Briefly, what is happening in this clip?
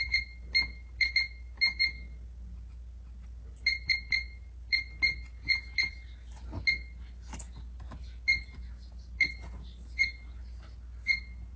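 Pyronix alarm keypad giving a short high beep at each key press as text is keyed in: dozens of identical beeps, some in quick runs of several, others single, with short pauses between.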